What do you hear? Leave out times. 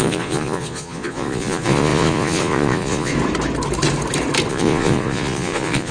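Quail pecking at feed and black soldier fly larvae in a red plastic feeder dish: quick, irregular taps and scratching of beaks on plastic.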